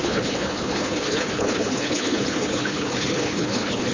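Water running steadily into a tub of young koi, with a faint steady hum underneath.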